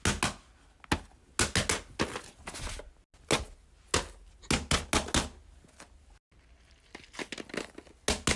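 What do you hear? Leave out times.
Fingernails tapping and clicking on silicone and plastic fidget toys.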